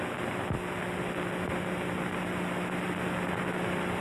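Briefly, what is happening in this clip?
Background noise of an early-1930s film soundtrack: a steady hiss with a low hum, broken by a handful of sharp clicks and pops.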